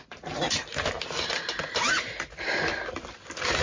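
Rustling and shuffling of papers and objects being rummaged through in a search for a printed cross-stitch chart, in irregular bursts, with a brief faint high squeak about two seconds in.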